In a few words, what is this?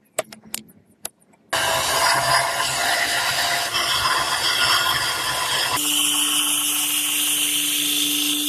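belt grinder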